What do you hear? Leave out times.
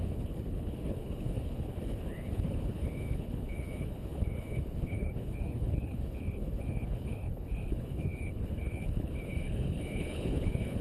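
Wind rushing over the microphone in flight under a paraglider, a loud steady rumble. Over it a paragliding variometer gives a run of rapid high beeps whose pitch rises and falls slightly, the sign of the glider climbing in lift.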